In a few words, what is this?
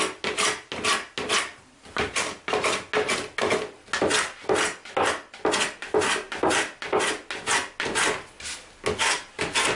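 hand plane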